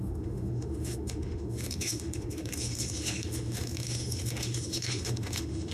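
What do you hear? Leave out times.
Papery outer skin of a shallot crackling and tearing as fingers peel it away, in scattered small crackles over a steady low hum.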